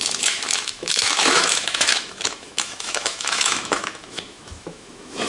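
Foil booster-pack wrapper crinkling and tearing as it is ripped open by hand and peeled back, with dense crackling and sharp snaps; the crinkling thins out and gets quieter about four seconds in.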